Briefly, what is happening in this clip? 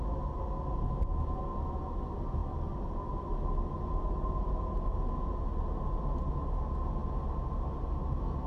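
Car cabin road noise from a moving car: a steady low rumble of engine and tyres, with a faint hum whose pitch drifts slowly.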